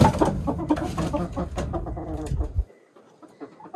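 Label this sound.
chicken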